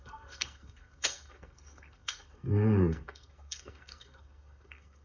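Close-up chewing and gnawing on small bones of cooked squirrel meat: scattered soft clicks and crunches. A short voiced murmur comes about two and a half seconds in.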